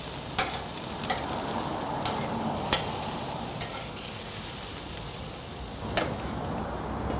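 Yogurt-marinated chicken sizzling on the grates of a hot gas grill: a steady hiss broken by scattered sharp crackles and clicks.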